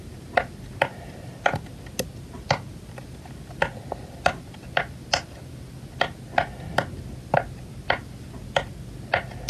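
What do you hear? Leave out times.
Silicone push-pop fidget toy having its bubbles pressed through one after another.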